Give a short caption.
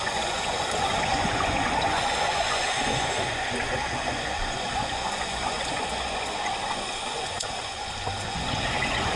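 A scuba diver's regulator breathing underwater.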